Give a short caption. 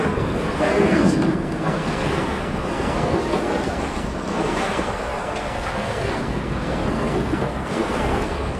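Steady sloshing and splashing of someone wading through shallow water in a concrete culvert.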